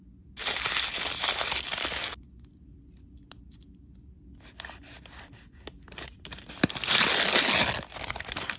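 Foil and plastic blind-bag wrappers crinkling and tearing as they are opened and handled by hand. There is a loud burst of crinkling in the first two seconds, a quieter stretch with small clicks, then more crinkling that is loudest around seven to eight seconds in.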